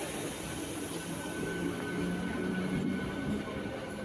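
Eastern Railway electric suburban local train (EMU) running slowly past along the platform. Its wheels and running gear make a steady rumble, and a thin steady whine comes in about one and a half seconds in.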